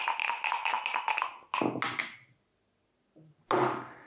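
Dice rattling inside a dice cup being shaken, about eight clicks a second, followed by the dice tumbling out onto a backgammon board with a few clattering clicks. A single sharp knock comes near the end.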